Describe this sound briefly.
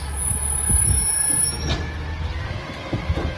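Mack LR McNeilus rear-loader garbage truck working its packer.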